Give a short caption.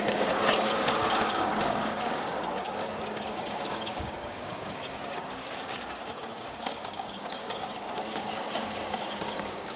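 Lionel G-scale Thomas the Tank Engine toy train running on its track.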